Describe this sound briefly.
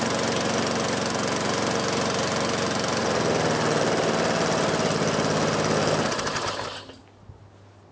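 Tecumseh 4 HP engine on an MTD rotary lawnmower running steadily after a full service, showing that the mower now starts and runs.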